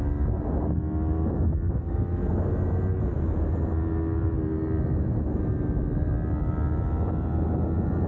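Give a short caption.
Kawasaki Ninja 250R's parallel-twin engine running under way on the road.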